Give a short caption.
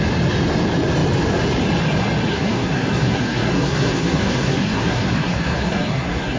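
Broad-gauge freight train of empty coal wagons, hauled by a pair of ST40 diesel locomotives, running past close by: a steady, loud rumble with wheels clattering over the rails.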